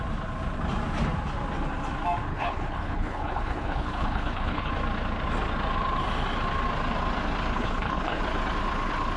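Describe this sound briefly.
Heavy vintage truck engine running close by, a steady loud low rumble with a whine over it for much of the time.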